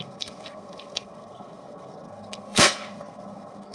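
A Daisy Powerline 880 multi-pump air rifle, pumped ten times, fires once about three seconds in: a single sharp crack. A few faint clicks come before it.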